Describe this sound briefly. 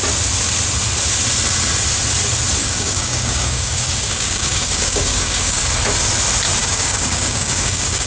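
Beef tenderloins and sliced vegetables sizzling on a gas grill's grate: a steady hiss that swells now and then, with a few sharp clicks.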